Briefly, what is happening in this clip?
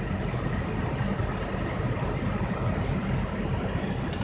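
Low, steady rumble of a car's engine running, heard from inside the cabin.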